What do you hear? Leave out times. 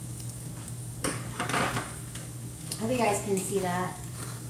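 A metal fork scraping strands of cooked spaghetti squash from its halves, in repeated light scrapes and clicks.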